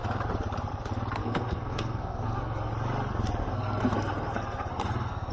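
Quad (ATV) engine running at a steady low speed, with a few sharp clicks.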